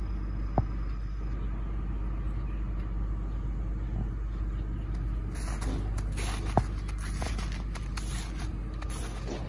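Zongshen 250cc single-cylinder dirt bike engine idling steadily. There are two sharp clicks, about half a second in and about six and a half seconds in, and scuffing noises from about five and a half seconds in.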